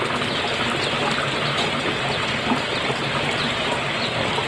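Steady trickle of running water at a fish pond.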